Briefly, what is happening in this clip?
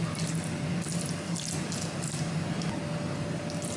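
Sauced spaghetti being lifted with tongs and laid onto a ceramic plate.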